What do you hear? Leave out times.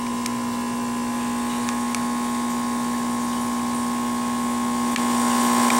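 Steady electric hum of aquarium equipment with water noise from the tank's pump.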